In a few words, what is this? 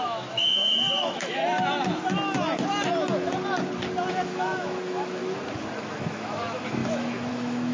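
whistle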